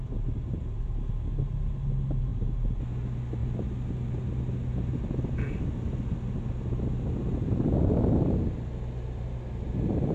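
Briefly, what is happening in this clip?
Toyota Kijang 5K four-cylinder engine idling with a steady hum while the newly fitted AC blower fan runs. Air buffets the microphone in three rumbling gusts.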